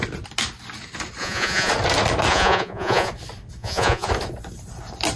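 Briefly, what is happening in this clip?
Unboxing handling noises from a MacBook Pro's cardboard box and its packaging: scattered taps and clicks, and stretches of crinkling and rustling as the laptop's protective film wrap and paper wrapping are handled.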